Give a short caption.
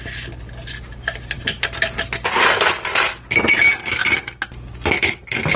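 Ice cubes clattering and clinking into a tall drinking glass, a loud run of sharp knocks.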